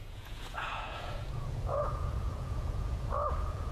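A crow-family bird cawing: a first call about a second in, then two short caws about a second and a half apart, over a low steady rumble.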